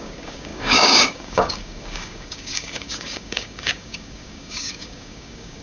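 A short loud rush of noise about half a second in, then a sharp click and a series of light clicks and taps from handling small fly-tying tools and a super glue bottle at the vise.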